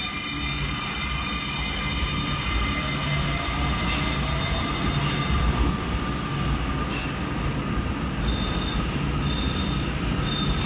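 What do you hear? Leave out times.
Beijing subway BDK06 train with CRRC Qingdao Sifang SRTSP-71P-200S15 IGBT-VVVF traction, moving along the platform: traction inverter and motor whine with a rising tone over a steady rumble of wheels on rail.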